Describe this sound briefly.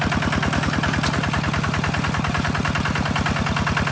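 Two-wheel walking tractor's single-cylinder diesel engine running steadily with a rapid even chug, driving its cage wheels through paddy mud.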